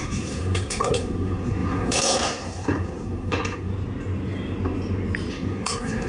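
Steel spatula scraping and clinking against a steel kadhai and a small steel tiffin bowl as pasta is scooped across, in irregular knocks and scrapes, the loudest about two seconds in.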